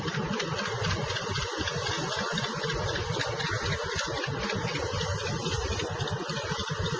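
Steady rushing noise over open water, with uneven low buffeting of wind on the microphone and a rumbling that may include the running engine of the boat being filmed from.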